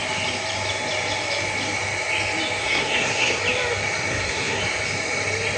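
Many birds chirping together, a steady run of short high chirps that keeps going throughout, with a faint lower call in the middle.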